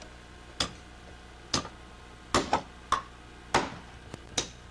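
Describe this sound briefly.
A hand tool striking a block of very hard wood in a series of about fifteen sharp, irregular blows, some in quick succession, chopping guide cuts so that the piece will split.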